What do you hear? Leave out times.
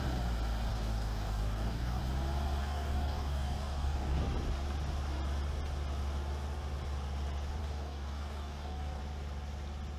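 Kubota tractor's diesel engine running steadily and loudly.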